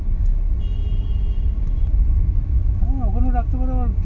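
Steady low rumble of a moving road vehicle, with a voice coming in about three seconds in.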